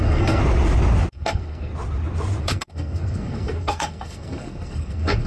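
Steady low rumble, loudest from about half a second to a second in, with a few sharp clicks and scrapes of a metal putty knife working joint compound onto drywall. The sound breaks off abruptly several times.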